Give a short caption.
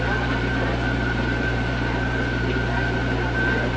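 Steady low electrical hum with a thin, steady high whine held over it.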